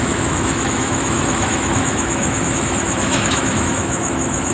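Steady rumble of road traffic on the bridge and port machinery, with a constant low hum and a continuous high, rapidly pulsing tone above it.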